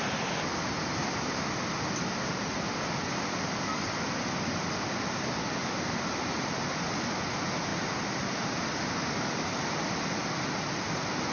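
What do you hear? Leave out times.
Steady rushing of a river in flood, its whitewater churning through rapids, swollen by rain and snowmelt.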